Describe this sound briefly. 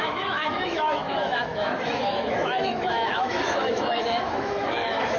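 Many voices talking over one another: crowd chatter in a busy restaurant dining room.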